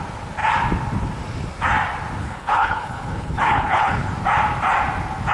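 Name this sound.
dog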